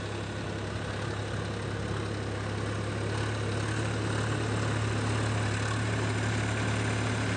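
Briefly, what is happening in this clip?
Sonalika DI 745 III tractor's three-cylinder diesel engine running steadily under load while driving a rotavator through a flooded field.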